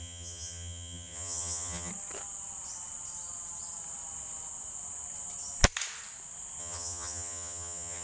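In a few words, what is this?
air rifle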